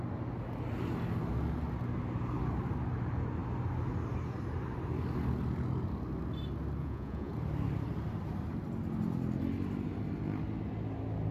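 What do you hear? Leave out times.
Motorcycle engine running while riding slowly along a road, its pitch shifting up and down with the throttle, with road traffic going by.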